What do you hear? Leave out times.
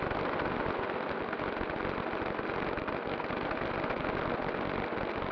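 Engine of a Top Flite P-51 Mustang RC model plane, heard close up from on board, running at low throttle as the model taxis on grass.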